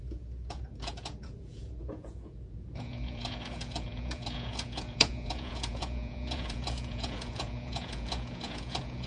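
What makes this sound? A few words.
sewing machine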